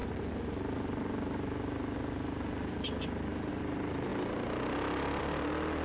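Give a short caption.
Motorcycle engine running under way in city traffic, heard from the rider's seat. Its note rises.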